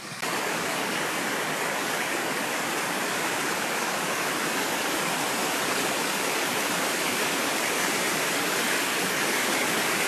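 Shallow river rapids rushing over rocks, a loud, steady whitewater noise that comes in abruptly under half a second in.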